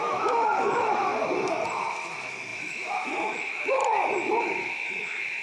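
Chacma baboons calling at night in two bouts of rising and falling calls; the second bout, about three and a half seconds in, is the loudest. A steady high-pitched hum runs beneath.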